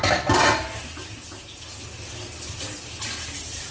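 Kitchen tap running into the sink while hands are washed under it, with a few loud knocks and splashes in the first second.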